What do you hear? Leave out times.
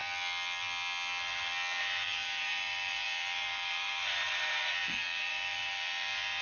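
Electric hair clippers running with a steady buzz while cutting short hair.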